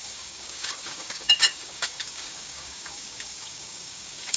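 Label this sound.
eating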